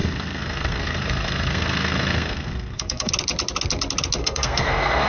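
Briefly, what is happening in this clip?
A crane vehicle's engine running steadily.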